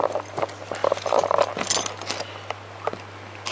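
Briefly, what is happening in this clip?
Keys and small metal key-ring tools clinking and clicking as they are handled.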